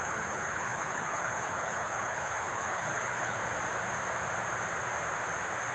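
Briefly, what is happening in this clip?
Steady outdoor ambience of an insect chorus, an unbroken high shrill buzz over an even hiss.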